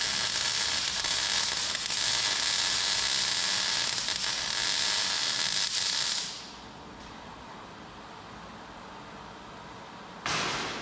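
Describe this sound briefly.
Arc welder crackling and hissing while tack-welding a steel frame.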